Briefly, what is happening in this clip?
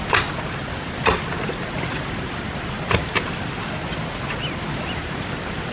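A hoe chopping into loose earth.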